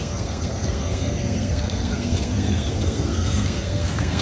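A hoe chopping and scraping into soft, wet soil, heard faintly over a steady low rumble.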